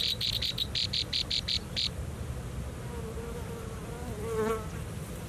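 Nestling birds begging: a quick run of about a dozen high, evenly spaced chirps, roughly five or six a second, for about two seconds. A short, lower, wavering call follows a couple of seconds later.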